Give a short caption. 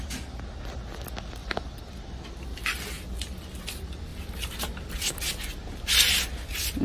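Orchid pots and moss being handled: scattered small clicks and rustles.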